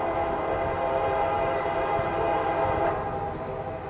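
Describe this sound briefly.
CSX EMD GP40-2 diesel locomotive approaching with a growing rumble of engine and wheels.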